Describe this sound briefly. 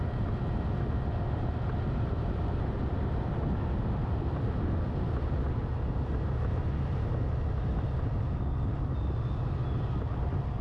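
Motorcycle riding at a steady pace, its engine and a low wind rumble running without a break.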